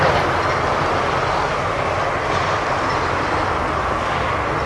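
Jet noise from an Airbus A350-941's Rolls-Royce Trent XWB engines at takeoff thrust as the airliner climbs out, heard as a steady, even rush.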